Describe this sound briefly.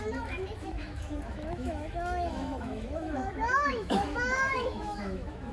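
A toddler babbling and vocalising without clear words.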